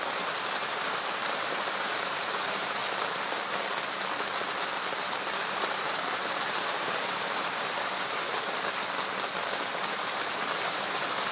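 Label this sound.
rain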